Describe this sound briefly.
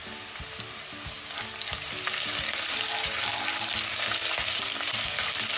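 Sliced onions, garlic-ginger and a bay leaf sizzling in hot oil in a pot, stirred with a spatula that scrapes and taps against the pot.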